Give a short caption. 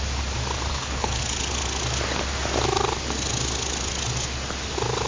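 Domestic cat purring steadily close to the microphone: a low, continuous purr that pulses in a regular rhythm.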